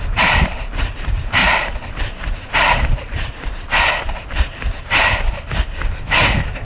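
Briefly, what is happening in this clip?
A person running.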